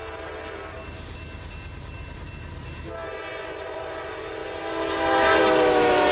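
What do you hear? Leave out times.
Diesel freight locomotive sounding its horn in several blasts as it approaches, the last one long and loudest.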